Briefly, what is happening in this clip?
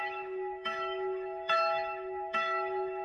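A single swinging church bell ringing in a steady, even rhythm of strokes, each stroke ringing on into the next. This is the pre-ringing with one bell that calls to a service half an hour before it begins.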